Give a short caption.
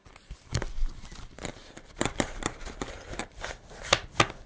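Clear plastic packaging of a set of jumbo felt-tip markers crinkling as it is handled and opened, with the markers knocking together as they slide out.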